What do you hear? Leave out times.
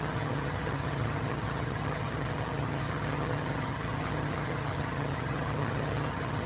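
Briggs & Stratton 6.75 hp single-cylinder engine on a Craftsman push mower, running steadily on its newly replaced ignition coil.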